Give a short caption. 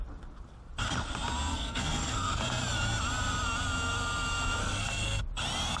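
Cordless drill driving a Ring Cut windshield cut-out winder, pulling the cutting wire through the glass's urethane bead.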